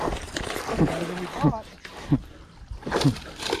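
A hooked bass splashing at the surface as it fights the line, with excited shouts and exclamations over it.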